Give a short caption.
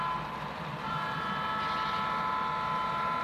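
Model diesel locomotives with onboard sound rumbling as they approach along the track.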